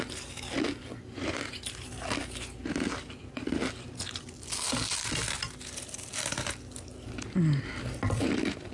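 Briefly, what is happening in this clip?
Close-miked crunching of carbonated ice pillows, crispy hollow frozen ice, being bitten and chewed. A long run of sharp crunches.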